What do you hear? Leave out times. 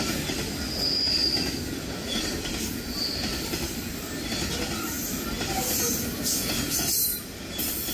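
Container freight train's flat wagons rolling past close by: a steady rolling noise of steel wheels on the rails, with short high-pitched flashes coming and going throughout.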